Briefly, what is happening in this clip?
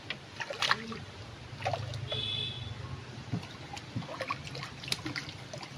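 Hooked fish thrashing at the water's surface beside a wooden boat.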